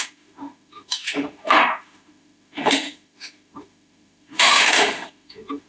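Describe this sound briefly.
Nylon zip tie being threaded and pulled tight around a plastic power strip: several short zipping pulls.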